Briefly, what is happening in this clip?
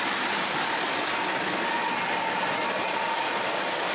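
Marx tinplate toy trains running: a steady whine from the electric locomotive motors over the even rattling rush of wheels on track.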